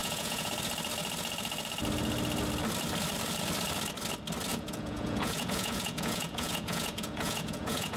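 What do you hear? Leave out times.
Teletype Model 37 ASR teleprinter printing incoming text at 150 baud: a fast, continuous mechanical clatter from the print mechanism over the hum of the running machine.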